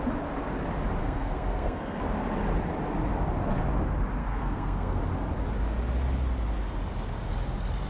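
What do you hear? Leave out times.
City street traffic noise: a steady rumble of passing cars and other vehicles.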